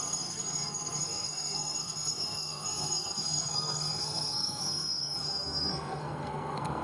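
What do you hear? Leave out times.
A rake of empty open box freight wagons rolling slowly round a curve, the wheels squealing in several steady high-pitched tones over a low rumble.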